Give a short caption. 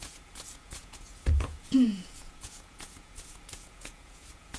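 A deck of oracle cards being shuffled by hand, with many soft papery card clicks.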